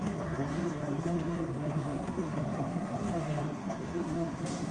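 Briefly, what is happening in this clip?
Rhaetian Railway Ge 6/6 II electric locomotive running steadily, heard from inside its cab: a constant hum with the wheels rolling on the rails.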